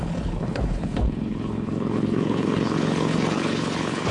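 Motorcycle engine running at speed, a steady drone of many tones, suddenly louder and fuller near the end as the bike comes close.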